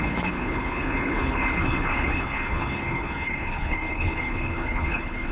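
Level crossing warning alarm sounding a rapid, repeating two-tone warble, about three cycles a second. It sounds as the crossing's amber light gives way to flashing red, signalling that the crossing is closing to road traffic.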